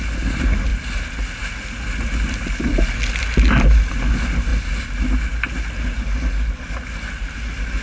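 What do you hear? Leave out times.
Strong wind buffeting the camera's microphone over water rushing and spraying past the hull of a wooden Graduate sailing dinghy sailing fast through chop. There are occasional thumps as the hull slams into waves.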